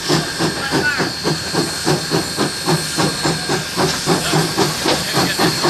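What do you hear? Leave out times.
Flagg Coal 75, a small 0-4-0 saddle-tank steam locomotive, working and chuffing as it approaches, its exhaust beats hissing with steam.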